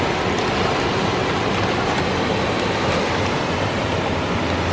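Steady, unbroken rush of ocean surf breaking on a rocky shore, with a steady low rumble underneath.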